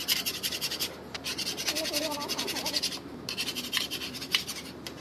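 Flat metal hand tool scraping quickly over a combine harvester clutch disc, a dry rasping in several runs of rapid strokes with short pauses between them.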